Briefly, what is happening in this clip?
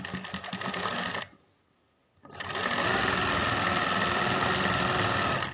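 Sewing machine stitching fabric in short runs.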